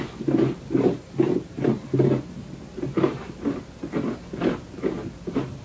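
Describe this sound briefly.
Raw pumpkin being cut open around its top by hand.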